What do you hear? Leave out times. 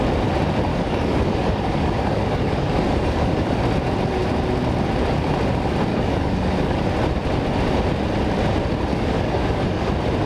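Harley-Davidson V-twin motorcycle cruising at a steady speed, its engine rumble mixed with wind rush over the front of the bike and no gear changes or revving.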